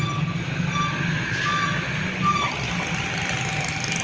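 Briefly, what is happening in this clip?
Steady low engine hum.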